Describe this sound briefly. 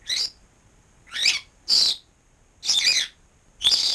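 African grey parrot giving about fourteen short, sharp whistling squawks at irregular intervals, some in quick pairs.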